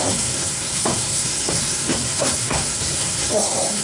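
Pork and sliced onions sizzling in oil in a frying pan, with a spatula scraping and knocking against the pan several times as they are stirred.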